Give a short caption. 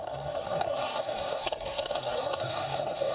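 Electric off-road skate's drive motor and wheels running on asphalt.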